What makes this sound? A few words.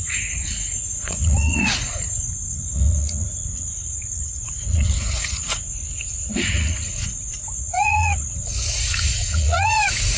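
monkey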